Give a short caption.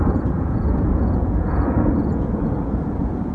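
Jet airliner climbing out after takeoff, its engines a steady, deep rumble.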